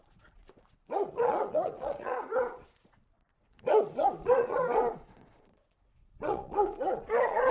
Sound effects > Animals
ANMLDog 2 dogs barking
2 dogs barking in a suburban backyard. Recorded with Zoom H6e and processed in iZotope
bark, dog, barking